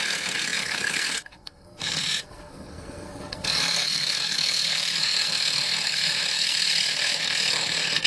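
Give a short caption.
Turning gouge cutting a spinning tree-root blank on a Rikon 70-220VSR wood lathe: a steady hissing scrape of steel on wood. It breaks off briefly several times.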